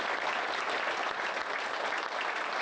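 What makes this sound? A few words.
applause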